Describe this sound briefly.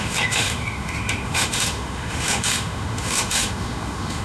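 Knife chopping celery on a wooden chopping board.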